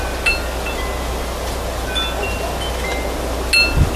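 Chimes ringing at irregular moments: clear high metallic tones, with a stronger strike about half a second in and another near the end, each fading out, over a steady low hum.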